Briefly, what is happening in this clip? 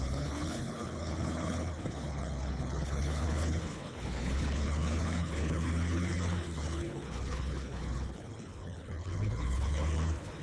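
Bulldozer's diesel engine running under changing load, its low drone rising and falling in pitch and loudness.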